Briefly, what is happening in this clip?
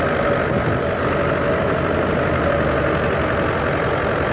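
A 640 tractor's diesel engine running steadily while driving a wheat thresher. The machinery makes an unbroken drone with a steady higher hum on top.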